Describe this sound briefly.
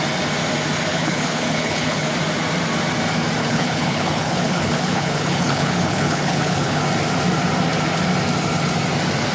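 Shop vac running steadily, pulling air through a homemade cocoa bean winnower's hoses, PVC pipes and cyclone separator. This is the airflow that carries the light husk away from the heavier nibs.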